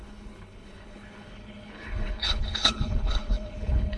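Crampon footsteps crunching on snow. After about two seconds they join a low rumble of wind on the microphone and a few short clicks and scrapes of climbing gear.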